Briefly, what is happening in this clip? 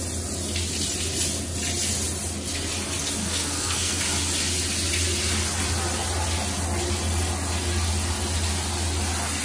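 Tap water running steadily, with a low steady hum underneath.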